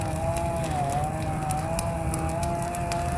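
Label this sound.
fire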